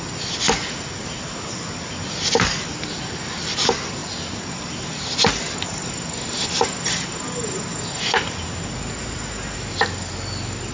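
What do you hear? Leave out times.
Insects chirring steadily in one high, continuous tone.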